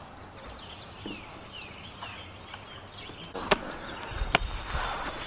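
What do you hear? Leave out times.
Outdoor ambience.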